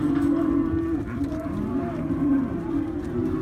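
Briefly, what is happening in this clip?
A mob of young cattle mooing and bellowing, many calls overlapping with no break.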